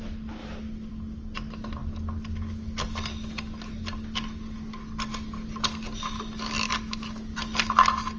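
Scattered light metallic clicks and rattles as hands work a wet timing belt off the cam gears of a PSA 1.2 THP engine and shift the hanging hoist chain, the clicks thickest near the end. A steady hum runs underneath.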